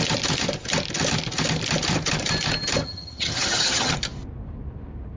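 Rapid, irregular clicking and clacking, many sharp clicks a second, that cuts off abruptly about four seconds in.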